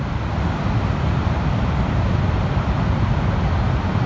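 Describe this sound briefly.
Ocean surf breaking and washing along a sandy beach: a steady wash of noise, with no single wave standing out.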